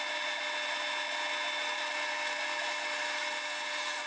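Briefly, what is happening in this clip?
Wood lathe running, with steady motor tones under the hiss of a gouge cutting into hickory as the bowl is roughly hollowed out.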